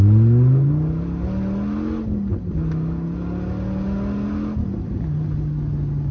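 1993 Dodge Viper RT/10's V10 engine accelerating hard from a standing start in a 0-60 mph run. It is loudest at the launch, its pitch climbs through the gear, drops at a shift about two seconds in, climbs again, and shifts once more about four and a half seconds in before settling to a steady note.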